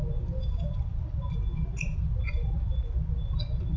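A person biting and chewing a sauced, breaded chicken nugget: scattered small mouth clicks and soft crunches over a steady low room hum.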